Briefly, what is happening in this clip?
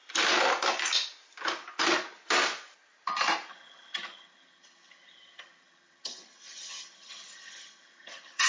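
Coffee machine with a milk frother: a handful of clunks and clicks as the cup is set under the spout and the machine is worked.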